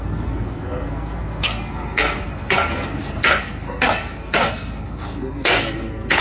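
Footsteps crunching on loose gravel, about two a second and evenly paced, starting about one and a half seconds in, over the low, steady running of the dump truck's engine.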